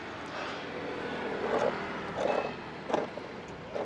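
Road traffic on a street, a steady hum of passing cars and vans, with a few short louder sounds over it in the second half.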